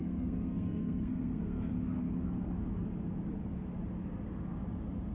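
Tatra T4R tram running, heard from inside the passenger saloon: a steady low rumble with a hum, one of whose tones fades about two seconds in as the sound eases slightly.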